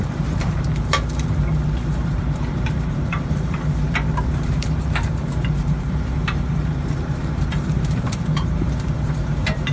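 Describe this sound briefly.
A fishing boat's engine running steadily, with scattered short clicks and knocks over it.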